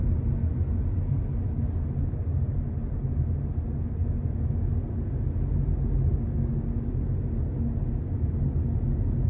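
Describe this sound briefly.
Road and engine noise heard from inside a moving car.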